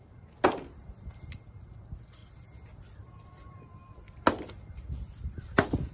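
Paint-filled eggshells smacking against a paint board, three sharp hits: one about half a second in, then two more about a second and a half apart near the end.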